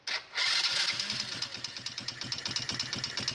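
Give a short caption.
A 125 cc air-cooled single-cylinder mini quad engine being started with the choke pulled.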